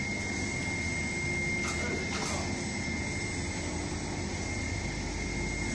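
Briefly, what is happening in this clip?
Three-layer air bubble film making machine running.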